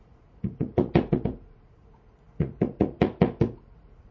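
Knocking on a hard surface in two quick runs of about six knocks each, the second run about two seconds after the first.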